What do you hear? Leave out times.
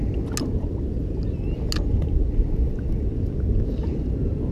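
Steady low rumble of wind and water around a small fishing skiff drifting at sea.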